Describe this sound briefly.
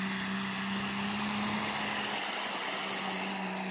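Modified diesel pulling pickup at full throttle, dragging a weight-transfer sled down the track. A loud steady engine note runs under a dense hissing rush.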